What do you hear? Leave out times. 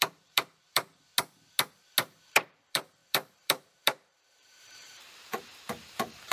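Hammer striking overhead, nailing a wooden strip to the underside of a plank floor.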